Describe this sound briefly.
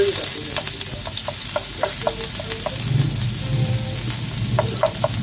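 Chopped garlic sizzling in hot oil in a nonstick pan as it is stirred with a spatula. A steady hiss starts suddenly as the garlic hits the oil, with scattered sharp pops and taps throughout.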